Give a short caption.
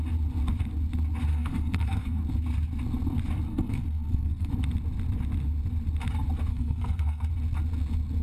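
Race car engine heard from inside the cabin, idling at a standstill.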